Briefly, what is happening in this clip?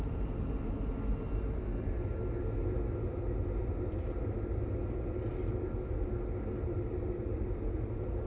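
Steady in-flight cruise noise inside an Airbus A220-300: a low, even rush of airflow and engine noise from its Pratt & Whitney PW1500G geared turbofans.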